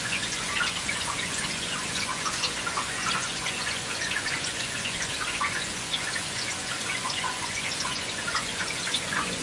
Rain with Thunder and Crow window atmo
atmo, birds, crow, field-recording, germany, nature, rain, summer, thunder, window